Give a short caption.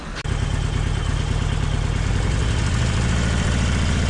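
A few clicks as the fuel cap is locked with its key.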